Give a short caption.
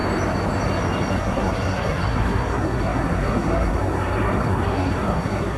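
CN freight train's boxcars rolling past, a steady rumble of steel wheels on the rails.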